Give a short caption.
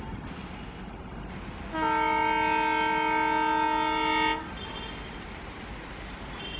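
An ALCO WDM-3D diesel locomotive's engine chugging hard as it approaches with its train.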